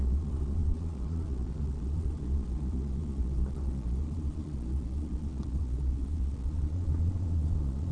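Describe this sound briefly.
Road and engine noise heard from inside a moving vehicle's cabin: a steady low rumble.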